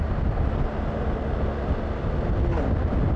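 Wind rushing steadily over the microphone of a BMW R1250GS motorcycle riding at speed, with the boxer-twin engine and road noise underneath.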